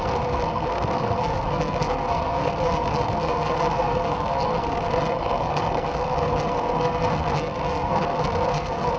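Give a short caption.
Steady wind buffeting on the microphone and road rumble from riding along a paved road.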